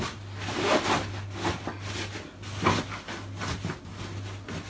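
Rustling and soft scuffing as a padded dog bed is pushed and settled into place on the floor of a cabinet space, with a few light knocks.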